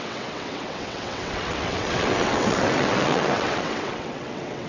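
Ocean surf breaking and washing up the beach, swelling to a peak in the middle and then fading again, with wind buffeting the microphone.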